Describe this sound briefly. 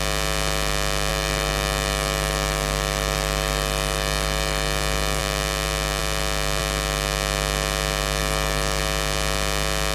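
Steady electrical hum with a buzzy whine above it, unchanging throughout, which the uploader blames on the inverter-powered lights.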